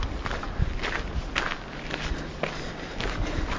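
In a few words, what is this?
footsteps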